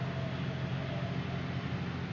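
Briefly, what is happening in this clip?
A steady low hum under background noise.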